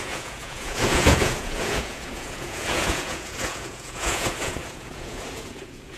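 Cotton dust sheet rustling as it is handled and folded by hand, with a few louder swishes of the cloth.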